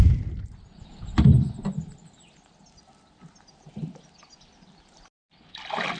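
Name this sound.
water splashing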